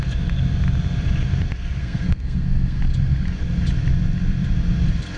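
Side-by-side UTV on the move, heard from inside its open cab: a steady low engine and ride rumble, with wind buffeting the microphone and a few knocks and rattles over the rough ground.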